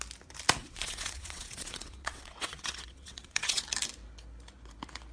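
Clear plastic blister packaging and its cardboard tray crinkling and tearing as a Shopkins Petkins backpack pack is peeled open by hand, with one sharp click about half a second in.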